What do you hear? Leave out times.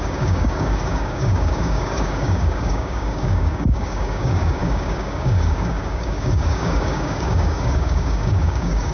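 Heavy thunderstorm rain and strong gusty wind heard from inside a car: a steady low rumble with frequent short, irregular thumps as gusts buffet the car.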